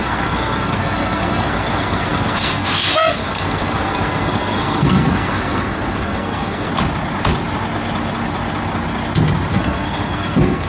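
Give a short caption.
Fire engine's diesel engine running steadily.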